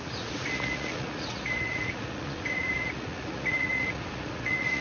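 2005 Honda Odyssey's dashboard warning chime beeping at about one beep a second, six beeps, right after the key goes into the ignition. A steady low hum runs under it.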